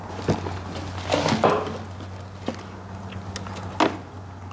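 Scattered clicks and knocks of a brake line being bent and handled, over a steady low hum, with two sharper knocks about one and a half seconds in and about four seconds in.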